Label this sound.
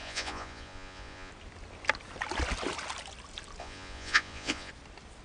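fish splashing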